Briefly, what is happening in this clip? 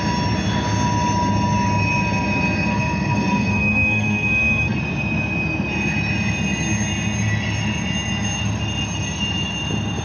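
Loaded steel-train freight cars rolling past on the curve of a wye, their wheels squealing in several shifting high tones over a steady rumble. The sound eases gradually as the train moves on.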